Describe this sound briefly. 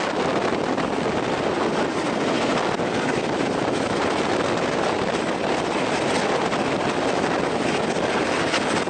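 Steam-hauled passenger train running steadily at speed, heard from an open coach window, with wind buffeting the microphone over the rumble of the coaches on the rails.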